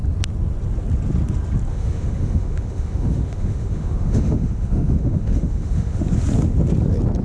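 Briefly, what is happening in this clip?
Wind buffeting the microphone, a loud, uneven low rumble that runs on without a break.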